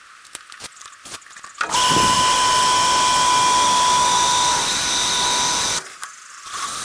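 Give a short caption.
Power drill spinning the 1965 Cadillac 429's oil pump through a gutted dummy distributor to prime the oil system.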